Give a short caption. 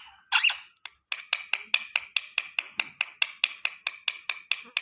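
Indian ringneck parrot (adult male rose-ringed parakeet) calling: four short rising whistles.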